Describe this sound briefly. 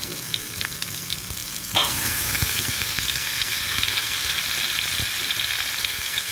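Chicken pieces sizzling as they are stir-fried in a stainless steel pan, with a metal spatula scraping and knocking against the pan.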